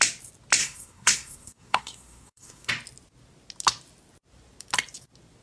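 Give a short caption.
Hands squeezing and working slime.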